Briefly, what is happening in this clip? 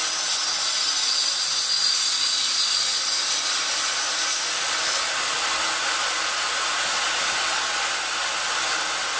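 Table saw running, its circular blade cutting through an MDF board with a steady high whine over the noise of the cut.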